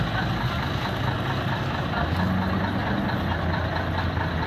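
Engine of a vintage American fire truck running at low revs, a deep steady rumble with a slight rise in pitch and strength about halfway through as the truck creeps forward.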